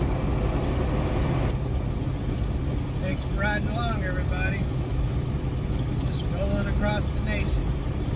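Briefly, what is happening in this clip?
Steady low rumble of a Freightliner semi truck cruising on the highway, engine and road noise heard from inside the cab.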